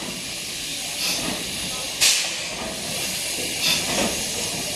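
Steam locomotive moving off slowly, with a steady hiss of steam and a few sharp exhaust chuffs at uneven intervals, the loudest a little over two seconds in.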